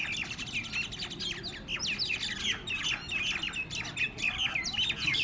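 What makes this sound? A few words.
myna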